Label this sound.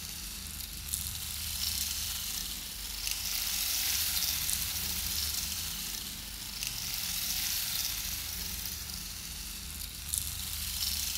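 hiss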